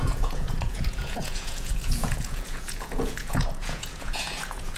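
Dog eating from a stainless steel bowl close to the microphone: irregular wet chewing, licking and lip-smacking clicks over a low rumble.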